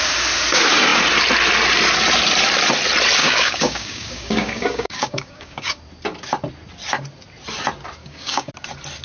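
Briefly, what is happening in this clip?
Chunks of cow-leg bone and meat clanking and knocking as they are tipped from a basket into a large aluminium pot.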